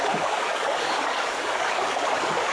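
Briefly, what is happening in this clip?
Caged cucak rante (cucak ranting) giving short, high chirps.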